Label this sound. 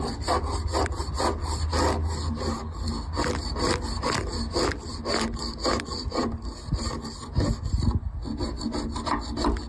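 scraper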